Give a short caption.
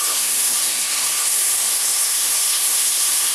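Handheld EnviroShield electrostatic disinfectant sprayer running: a steady hiss of spraying mist over a steady, high motor whine.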